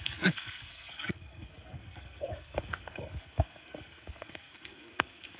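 Footsteps on a wet gravel path: a run of uneven steps, the loudest one a little past halfway.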